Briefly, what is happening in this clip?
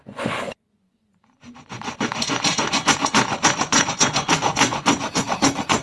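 Old hand saw rasping against a canvas ballet flat. Short, broken scrapes come first.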